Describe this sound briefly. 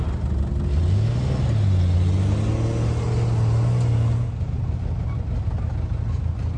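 Truck engine revving up and easing off several times, its pitch rising and falling as it works through deep, soft sand.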